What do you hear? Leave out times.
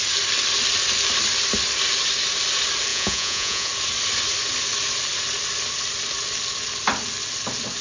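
Tempering seeds and garlic crackling and popping in hot oil in an Instant Pot's stainless steel inner pot.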